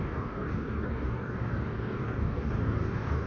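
Steady city street traffic noise: cars and other vehicles running past, with a continuous low hum of engines and tyres.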